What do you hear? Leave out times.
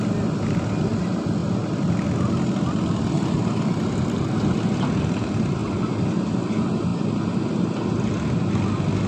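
Diesel engines of a JCB 3DX backhoe loader and a tractor running steadily while the backhoe loads soil into the tractor's trailer.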